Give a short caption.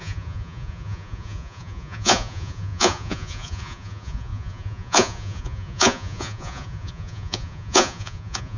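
Slime being pressed and folded by hand, giving sharp clicking pops from trapped air, about ten of them spread irregularly, over a low steady hum.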